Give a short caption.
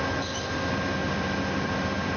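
An NJ Transit P40BH diesel-electric locomotive's engine running steadily.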